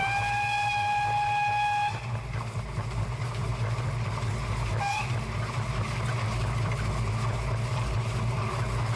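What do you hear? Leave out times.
OL49 steam locomotive running at speed, its wheels and motion making a steady loud rumble.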